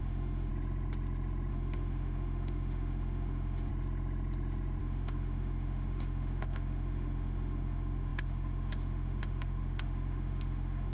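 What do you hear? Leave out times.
Backhoe's diesel engine idling steadily, with light metallic taps from a hammer and punch on the bucket teeth.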